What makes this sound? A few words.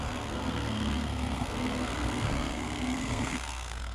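electric fillet knife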